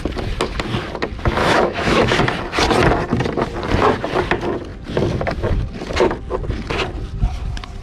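Nylon seat straps being threaded through clasps and pulled tight, with rustling and scraping of the seat and straps against the plastic kayak in uneven strokes.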